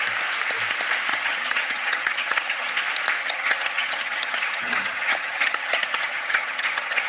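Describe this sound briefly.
A large audience applauding in a hall.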